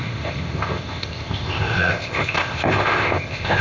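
A hoe chopping into soil while digging: one sharp strike about two and a half seconds in, then a few lighter strikes.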